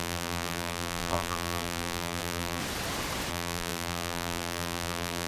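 Steady, even hiss of cave ambience by a still sump pool, with two brief drips about half a second and a second in.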